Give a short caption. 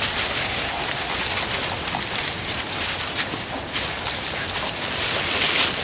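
Paws and footsteps scuffing and crunching on dry, leaf-strewn dirt as golden retriever puppies and their mother move about: a dense, uneven run of small scratches.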